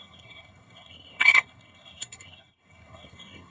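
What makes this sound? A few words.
rooster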